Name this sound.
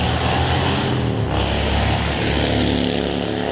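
skateboard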